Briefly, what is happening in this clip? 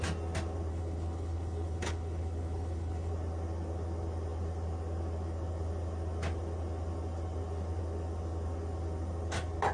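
Metal utensils and a stainless steel roasting tray clinking and knocking as a whole raw chicken is trussed and skewered.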